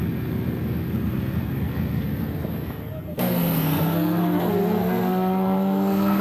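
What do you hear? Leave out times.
Car engines running as a line of rally cars rolls out.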